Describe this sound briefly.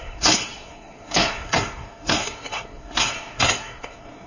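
Repeated chopping strikes of a hand-held tool against a tree.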